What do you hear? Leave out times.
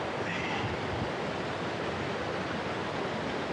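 Rushing water of a small rocky forest waterfall and its stream, running high with rainy-season water.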